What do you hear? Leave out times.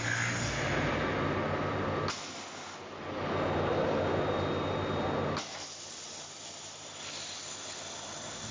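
PCS BT40 CNC drilling head (8 hp, 3000 rpm spindle) on a plasma cutting table drilling a series of holes in steel plate.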